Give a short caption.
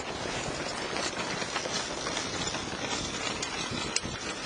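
Wind buffeting the microphone on the foredeck of a sailboat under sail, with water rushing and splashing along the hull as the bow cuts through choppy water.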